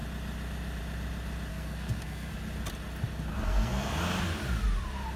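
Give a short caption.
Opel Vectra C's 2.2-litre four-cylinder Y22DTR turbodiesel running after a start.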